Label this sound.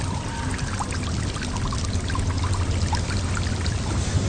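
water ambience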